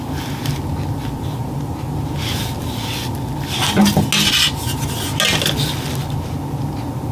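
Metal ruler being lifted and set back down on tissue paper over a cutting mat: a faint paper rustle, then a cluster of light clacks about three and a half seconds in and one more a second later.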